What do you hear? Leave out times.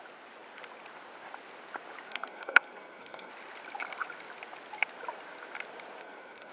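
Underwater sound picked up by a submerged camera.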